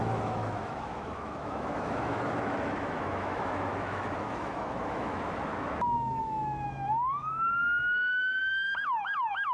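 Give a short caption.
Police sirens of Ford Police Interceptor Utility patrol cars sounding a wail.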